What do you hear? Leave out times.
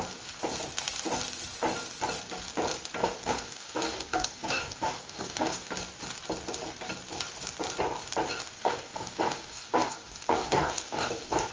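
Sliced shallots and dried Kashmiri chillies sizzling in hot oil in a pan, with a utensil stirring and scraping them in quick, repeated strokes.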